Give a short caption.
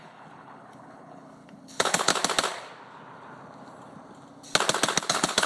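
M2HB Simfire replica heavy machine gun firing in bursts.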